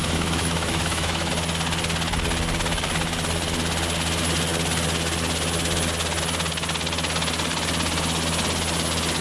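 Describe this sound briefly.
NH90 transport helicopter running, its rotors and twin turboshaft engines giving a loud steady drone.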